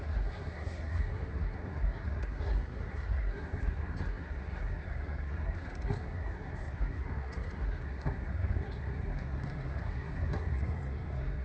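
Sailboat's engine running steadily as it motors in to dock, a continuous low mechanical drone with a steady hum. A deeper hum joins about eight seconds in.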